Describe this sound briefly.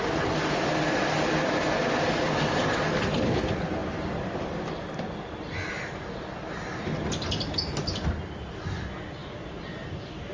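A steady mechanical hum with background traffic noise.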